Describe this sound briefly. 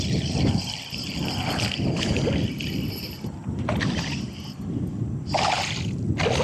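Spinning reel being cranked over a light wash of wind and water.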